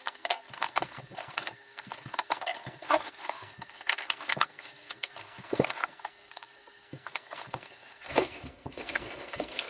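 Unboxing a printer: scissors cutting packing tape and the cardboard box being opened and handled, with irregular crackles and knocks, then a thicker crinkling rustle near the end as a clear plastic bag is pulled off the printer.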